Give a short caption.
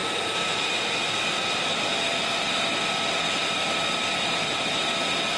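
Jet aircraft engine idling: a steady high whine of several held tones over a rushing noise.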